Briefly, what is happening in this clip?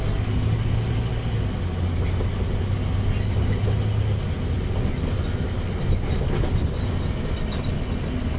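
Scania K310UD bus's DC9 diesel engine and ZF automatic gearbox running in drive.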